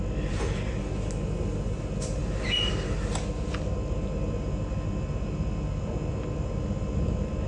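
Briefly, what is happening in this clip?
Steady low background hum.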